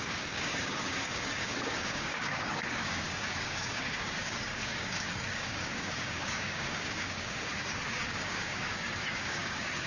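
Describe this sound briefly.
Tunnel automatic car wash running: a steady hiss of water spraying, broken by a few short knocks.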